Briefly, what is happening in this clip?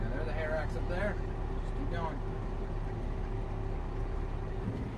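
Tractor engine running steadily, heard from inside the cab as a low drone.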